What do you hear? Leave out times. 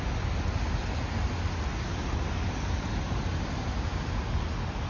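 Steady outdoor city ambience: a low rumble of distant road traffic and wind with an even hiss over it.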